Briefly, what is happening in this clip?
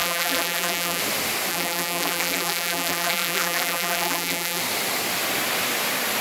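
Waterfall cascading over rock into a pool: a steady, loud rush of falling water.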